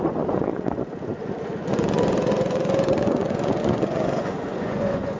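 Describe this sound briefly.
Go-kart engine heard from the driver's seat, its pitch rising and falling as it revs through corners.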